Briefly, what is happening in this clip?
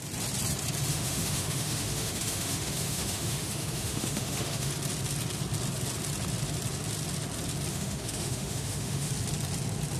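Heavy rain drumming on a moving car, with the steady rumble of the engine and tyres on the wet road, heard from inside the cabin.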